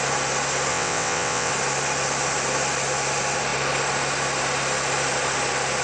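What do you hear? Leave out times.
Steady drone of a Diamond Katana light aircraft's engine and propeller in level flight, with a constant low hum under an even hiss.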